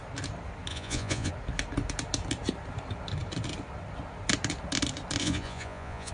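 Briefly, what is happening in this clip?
Origami paper being folded and creased by hand: scattered crisp crackles and taps of paper rubbing and snapping into folds.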